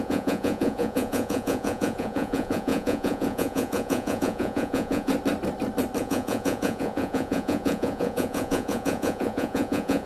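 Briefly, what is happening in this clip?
Brother SE600 embroidery machine stitching out a design, its needle mechanism running in a fast, steady, even rhythm of strokes, fairly loud.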